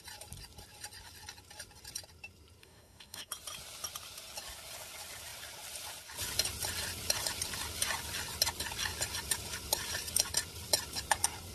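Minced garlic sizzling faintly in oil in a stainless-steel pot. About six seconds in, small shrimp go in and the sizzle grows louder, with a metal spoon scraping and clicking against the pot as they are stir-fried.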